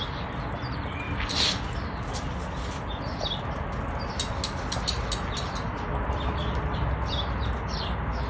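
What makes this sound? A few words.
bird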